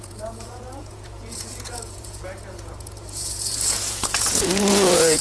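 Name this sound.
handling noise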